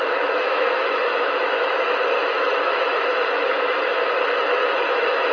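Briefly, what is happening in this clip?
Hiss and static from an Audioline CB radio's speaker as the channel knob is turned down through the channels.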